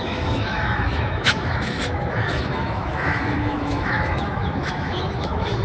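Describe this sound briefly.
Crows cawing now and then, over a steady low background noise.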